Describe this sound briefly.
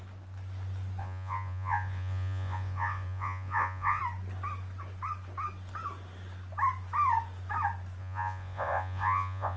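Puppies yipping and whimpering at their food bowls, many short high cries in quick runs throughout.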